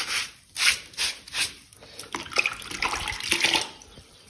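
Sooty fireplace bricks being scrubbed with a sponge: a run of quick rubbing strokes, with a short lull about two seconds in.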